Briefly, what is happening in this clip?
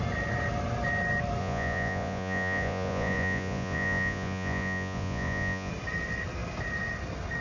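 PistenBully 100 snow groomer's reversing alarm beeping steadily in even, regular beeps over the low rumble of its diesel engine.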